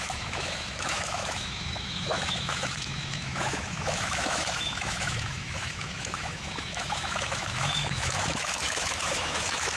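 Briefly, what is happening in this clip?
Shallow, muddy pond water splashing and sloshing as a cast net is dragged through it and hauled in, swelling and fading irregularly.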